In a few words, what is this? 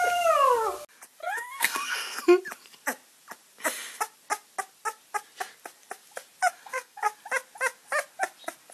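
puppy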